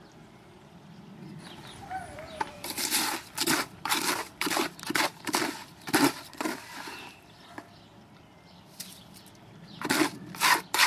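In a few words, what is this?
scraping mortar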